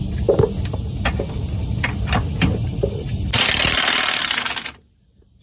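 Light metal clicks of a wrench being set on a nut, then a cordless impact wrench hammering on a long bolt for about a second and a half. It is driving the stacked nuts against the hub to press the worn front wheel hub out of its knuckle. The hammering cuts off suddenly.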